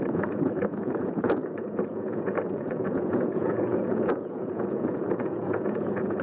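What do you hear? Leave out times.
Bicycle riding along a sidewalk, heard from a camera on its frame: a steady rumble of tyres and air, with frequent small rattles and knocks as the bike goes over bumps and joints.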